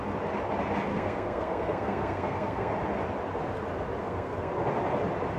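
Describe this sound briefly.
KRL electric commuter train running, heard from inside the carriage: a steady rumble of wheels on rails.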